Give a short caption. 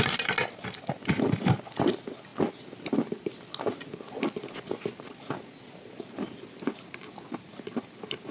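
Close-miked chewing and crunching of a slab of edible clay topped with chocolate paste: gritty crackles throughout.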